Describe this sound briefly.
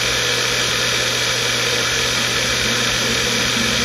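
Samsung SpinPoint F1 HD502IJ 7200 rpm hard drive spinning with a steady hum and hiss, and a few faint clicks of its heads seeking.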